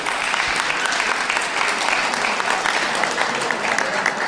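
Audience applauding: many hands clapping at once, steady throughout.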